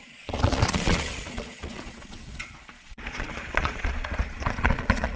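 Mountain bike riding down a rock staircase: tyres thudding and scrabbling over stone, with the bike rattling and knocking. About two and a half seconds in it jumps to a closer, busier clatter of many sharp clicks and knocks.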